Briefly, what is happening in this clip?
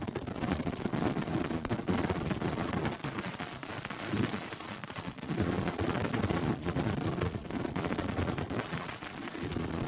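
Aerial fireworks shells going off in a dense, continuous barrage of rapid bangs and crackling.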